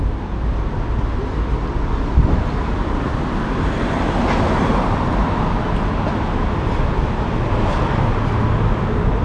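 Street traffic noise with a low, steady rumble, and one vehicle swelling past about halfway through.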